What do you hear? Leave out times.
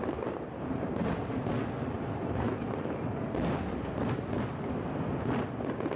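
Aerial firework shells bursting in rapid succession.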